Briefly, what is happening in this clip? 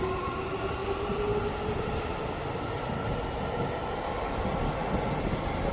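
Seibu 6000 series electric train pulling out of the station and gathering speed.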